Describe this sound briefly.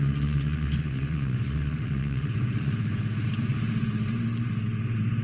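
Steady low machine hum with a hiss above it, like a fan or motor running.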